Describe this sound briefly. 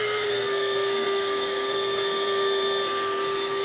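Electric power tool motor running steadily with a high whine.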